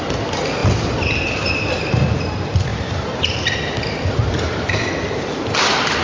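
Badminton doubles rally: sharp racket-on-shuttlecock hits, court shoes squeaking briefly and repeatedly on the court mat, and heavy footfalls of the players landing, over steady crowd noise in a large arena.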